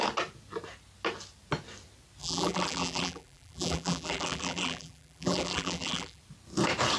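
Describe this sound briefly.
A knife cutting and scraping through a lemon's peel and flesh: irregular rasping strokes in clusters.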